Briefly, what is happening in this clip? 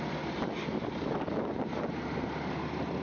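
Diesel engines of a Case IH Magnum tractor and a JCB telehandler running while pushing and compacting silage on a clamp.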